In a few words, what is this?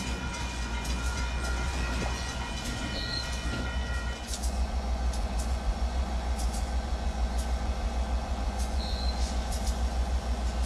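train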